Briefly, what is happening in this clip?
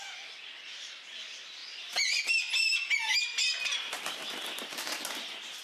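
Many small birds chirping and twittering steadily throughout.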